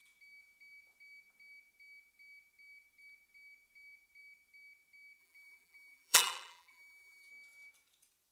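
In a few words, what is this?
circuit closing device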